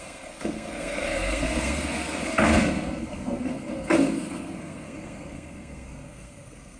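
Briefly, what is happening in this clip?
Diesel dump truck running with a steady low drone while its tipping body is raised.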